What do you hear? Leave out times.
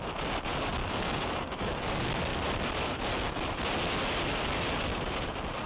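Strong wind buffeting the camera's microphone: a loud, continuous rumbling rush with small gusty swells in level.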